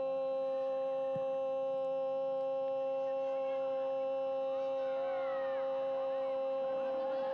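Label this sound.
commentator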